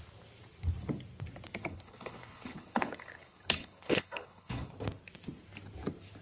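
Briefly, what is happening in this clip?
A small dog gnawing on a plastic toothbrush, the brush clicking and scraping against its teeth in irregular bursts.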